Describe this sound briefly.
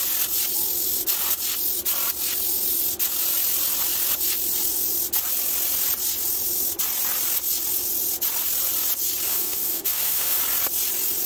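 CNC plasma cutter cutting steel plate: a steady loud hiss from the plasma arc and its air stream, with a steady low tone underneath.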